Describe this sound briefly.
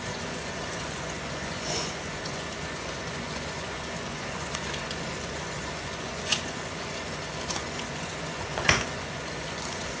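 Steady hiss of water running from a kitchen tap while a raw whole chicken is handled at the sink, with a few scattered clicks and knocks.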